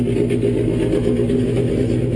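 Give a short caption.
Racing car engines idling steadily in a start queue.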